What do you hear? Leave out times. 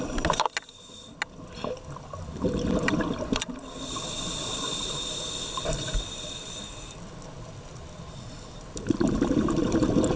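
Scuba diver breathing through a regulator underwater: gurgling bursts of exhaled bubbles alternating with two long hissing inhalations.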